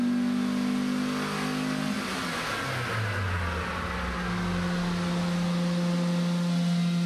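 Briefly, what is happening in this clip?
Air-cooled VW Beetle flat-four engine doing a pull on a chassis dyno.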